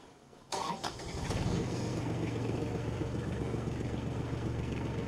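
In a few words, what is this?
tractor engine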